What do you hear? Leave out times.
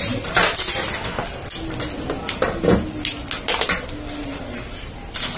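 Coarse dishwasher salt crunching and rustling as a hand digs into the tub and scoops it into a ceramic mug, in a string of short, irregular gritty scrapes and clicks.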